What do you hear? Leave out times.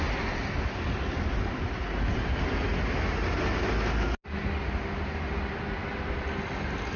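City street traffic: a steady low rumble of vehicles and road noise.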